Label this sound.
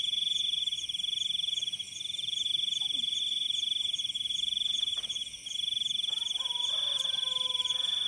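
insects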